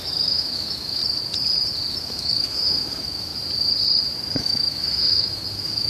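Night insects, likely crickets, keep up a steady high-pitched chirring chorus, with one soft knock about four and a half seconds in.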